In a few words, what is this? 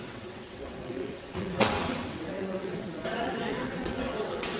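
judo mat impact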